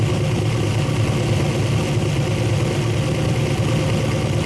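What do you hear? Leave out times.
Turbocharged engine idling steadily and loudly, running under Holley EFI control with no revving.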